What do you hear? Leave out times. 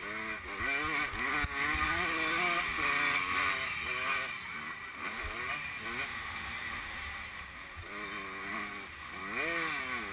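85cc two-stroke motocross bike engine, heard from the rider's helmet camera, revving up and down as the rider accelerates, shifts and backs off through the corners.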